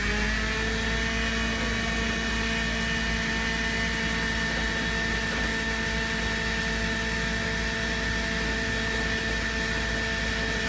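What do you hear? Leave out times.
Air-powered vibrator cleaning an SCR catalyst chamber.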